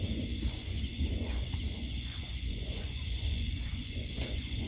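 Night chorus of insects: a steady high trilling and a regularly pulsing trill go on without a break, over a low, uneven rumble.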